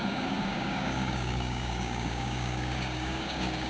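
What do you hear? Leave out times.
Swaraj 843 XM tractor's three-cylinder diesel engine revving hard under load as it drags a loaded sand trolley through deep mud, its pitch rising and falling.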